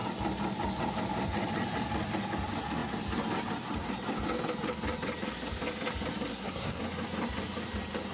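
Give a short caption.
Electric chip-slicing machine running: its 180-watt motor spins the blade disc under the stainless body with a steady hum and a fast, dense clatter as pieces fed down the feed tubes are cut into thin slices.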